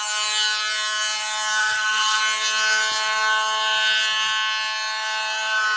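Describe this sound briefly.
HPI Baja 1/5-scale RC car's small two-stroke petrol engine running at high, steady revs.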